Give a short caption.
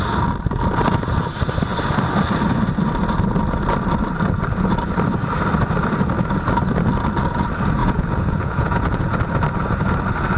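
Muffled drone inside a Cessna Caravan's cabin, with a few knocks and clatters.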